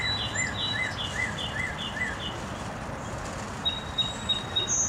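Outdoor ambience with a bird calling a quick series of repeated short notes, about three a second, that stops about two and a half seconds in. A few thin high notes follow near the end.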